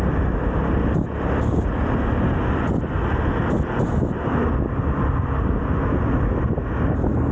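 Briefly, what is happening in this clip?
Vespa scooter engine running steadily on a ride, mixed with road noise and wind rushing over the microphone.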